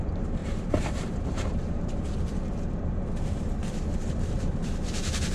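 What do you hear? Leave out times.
Steady low rumble of an idling truck engine heard from inside the cab, with a few brief rustles and small clicks over it.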